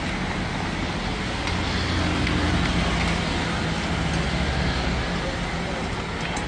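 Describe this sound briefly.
Steady noise of gas burners running under a hot plate and a frying pan, with food sizzling. A metal ladle and spatula clink against the hot plate a few times.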